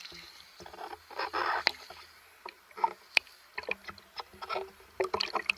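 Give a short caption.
Water splashing and sloshing at the surface around a speargun-mounted camera as a swimmer moves it in and out of the water, in irregular clusters with short quiet gaps between.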